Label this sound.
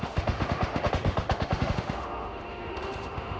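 gunfire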